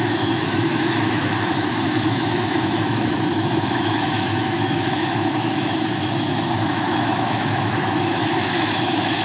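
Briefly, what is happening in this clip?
Light police helicopter sitting on the ground with its engine and rotor running: a steady, loud whine over a dense rush that holds even throughout.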